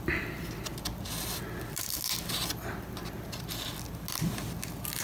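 Small flat screwdriver prying a fitted panel out of a foam RC airplane wing: faint scraping with scattered sharp clicks, a cluster about one and a half seconds in and more near the end.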